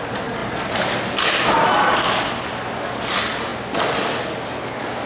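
Sharp knocks of hockey sticks and puck during roller hockey play, four in all, each echoing briefly. The loudest comes about a second in.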